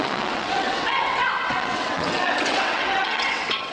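Floor hockey play in a gym: players' voices and shouts mixed with sharp clacks of sticks and ball on the hard floor, several separate knocks through the few seconds.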